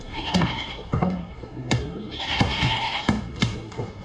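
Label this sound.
goat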